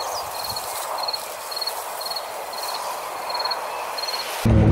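Cricket chirping in a steady rhythm, about two short trilled chirps a second, over a soft field hiss. Near the end it cuts off abruptly to a duller, low rumbling background.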